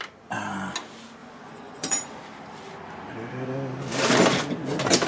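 Small steel drum-brake parts clinking and rattling as they are handled, with sharp metallic clicks and a louder clatter near the end.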